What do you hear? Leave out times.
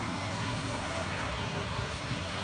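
Steady low rumbling background noise.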